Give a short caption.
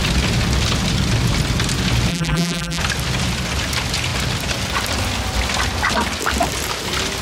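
Chickens clucking while pecking at a red cabbage.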